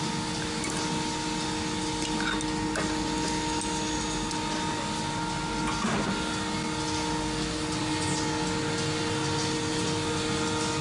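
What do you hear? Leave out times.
Steady machine hum and whine of shop equipment running in the background.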